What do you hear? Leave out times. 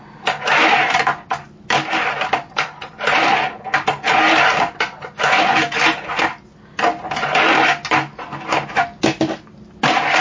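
Fingerboard's small wheels rolling and scraping back and forth across a plastic bowl ramp, in many short rattling runs with sharp clacks as the board hits and lands on the plastic.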